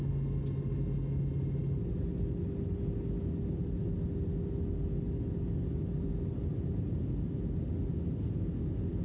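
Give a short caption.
Jet airliner cabin noise in flight on approach: a steady rumble of engines and airflow.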